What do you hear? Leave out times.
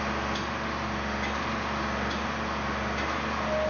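Intensifier pump running through a volumetric test.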